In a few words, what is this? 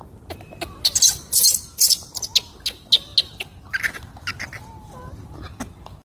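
monkey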